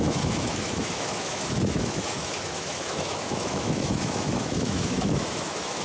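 Hailstorm: ice-cube-sized hail and rain pelting down in a dense, steady hiss.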